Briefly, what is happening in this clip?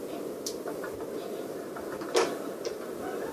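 Plastic clicks from handling a medication syringe on a feeding-tube extension line.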